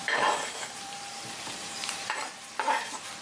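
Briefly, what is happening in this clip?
Food sizzling steadily in cookware on a gas stove while diced tomatoes are scraped off a wooden cutting board into the pot with a knife, giving several short knocks and scrapes.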